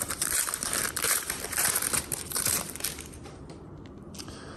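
Foil wrapper of a trading-card pack crinkling and tearing as it is pulled open, dense crackles for about three seconds, then only faint rustles as the cards are drawn out.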